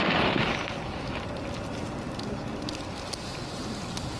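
Hot-air balloon's propane burner blasting and cutting off about half a second in, followed by a low steady hiss with a couple of sharp clicks.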